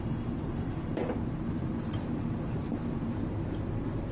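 A few sharp clicks and knocks of kitchen utensils and containers being handled, the loudest about a second in and another near three seconds, over a steady low hum.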